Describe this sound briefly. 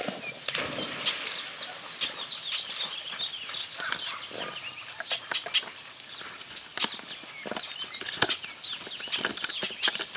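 Retriever dog running and splashing through shallow marsh water during a duck retrieve.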